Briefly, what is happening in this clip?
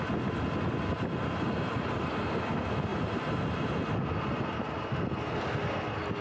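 Sur-Ron electric dirt bike's motor and drivetrain whining under steady road riding, over wind and tyre rush.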